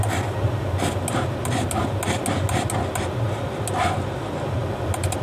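Computer mouse clicks and scroll-wheel ticks, scattered and irregular, with a quick run of ticks about four and a half seconds in, over a low steady hum.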